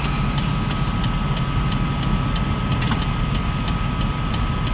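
Steady low rumble of a vehicle running, with a faint steady high tone and scattered sharp ticks over it.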